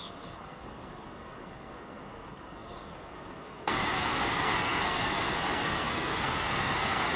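A small waterfall beside the road rushing: a loud, steady splashing hiss that cuts in suddenly about four seconds in. Before that there is a quieter open-air background with a few short bird chirps.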